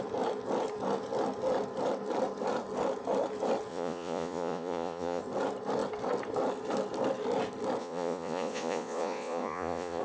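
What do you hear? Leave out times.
Butterfly Rhino Plus tabletop wet grinder running, its cylindrical grinding stones churning soaked rice into batter in the rotating steel drum with a quick, regular pulsing rumble.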